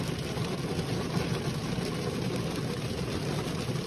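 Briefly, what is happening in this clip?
Hail pelting a car's roof and windshield, a loud, dense, steady clatter heard from inside the car.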